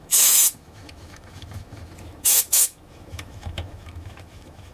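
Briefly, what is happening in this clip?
Aerosol contact cleaner sprayed in short hissing bursts into the control potentiometers of an Akai AA-5800 amplifier, a dose to clean the pots.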